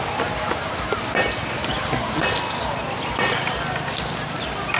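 Sharp clicks about once a second, with short hissing exhalations from people doing crunch and hip-raise repetitions.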